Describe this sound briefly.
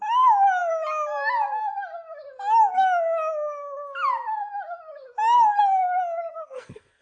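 Chihuahua howling.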